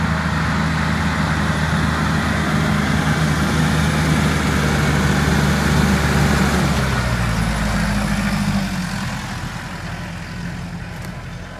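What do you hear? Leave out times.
LS XR50 tractor's diesel engine running as it tows an orchard sprayer.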